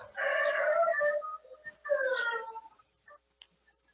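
Two drawn-out animal calls, the first longer and the second shorter and sliding down in pitch.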